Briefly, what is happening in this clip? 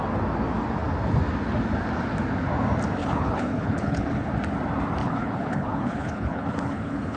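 Outdoor city ambience: a steady low rumble of traffic.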